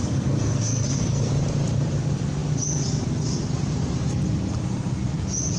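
Short high-pitched animal chirps, singly or in pairs every second or two, over a steady low rumble.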